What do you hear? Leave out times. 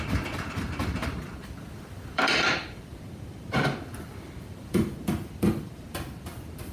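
A paintbrush working oil paint on a stretched canvas.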